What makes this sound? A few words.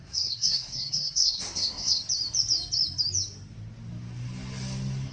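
white-eye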